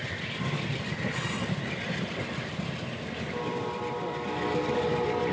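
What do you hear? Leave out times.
Amtrak passenger train pulling out of the station.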